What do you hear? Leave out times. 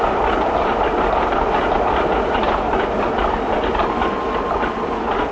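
Steam-hauled passenger train rolling past, its wheels clicking over the rail joints, the sound fading steadily as the train draws away.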